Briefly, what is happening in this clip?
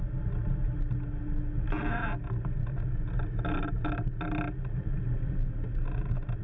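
Blokart land yacht rolling fast over beach sand: a steady low rumble with bouts of rattling and scraping from the wheels and frame.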